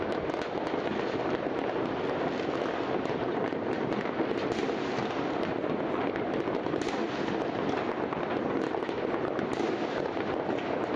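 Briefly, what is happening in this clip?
Many fireworks going off across the neighbourhood in the distance: a continuous dense crackle of bangs and pops.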